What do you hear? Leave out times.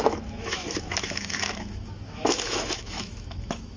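Plastic chocolate-bar wrappers crinkling and rustling as hands handle and shuffle a pile of wrapped bars, with irregular sharp crackles.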